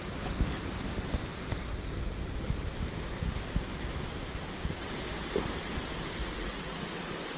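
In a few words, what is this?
waterfall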